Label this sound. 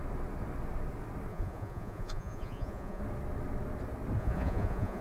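car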